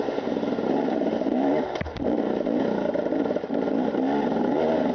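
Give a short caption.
Two-stroke enduro motorcycle engine, a Husqvarna TE 300, heard from the rider's helmet, revving up and down again and again as the throttle is worked over a rocky trail, with a few sharp knocks and clatter from the bike.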